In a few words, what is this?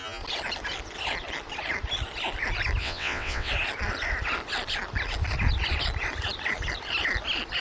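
stork chick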